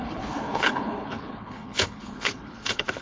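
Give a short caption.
Plastic shift-lever bezel and center-console trim of a car being worked loose and handled.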